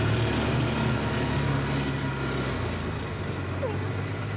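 Vehicle engine running as it drives across a grassy pasture, easing off and dropping in pitch about three seconds in.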